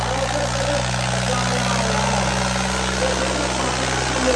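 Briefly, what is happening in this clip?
John Deere 5310 tractor's three-cylinder diesel engine running hard under heavy load as it drags a disc harrow, a steady low drone, with a crowd's voices and shouts over it.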